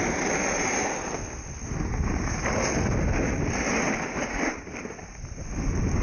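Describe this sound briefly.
Muffled rustling and crunching of deep powder snow against the camera as the snowboarder struggles in it, in uneven swells that rise and fade, mixed with wind noise on the microphone.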